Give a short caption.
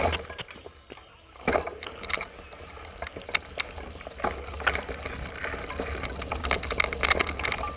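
Mountain bike rolling fast over a dirt trail, heard from a camera mounted on the bike or rider: tyre noise on the dirt, a constant clatter of rattles and knocks from the bike and mount, and wind rumble on the microphone.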